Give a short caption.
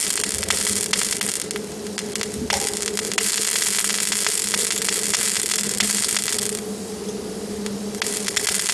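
Hissing, crackling noise with a faint steady hum, played back from the soundtrack of a projected video.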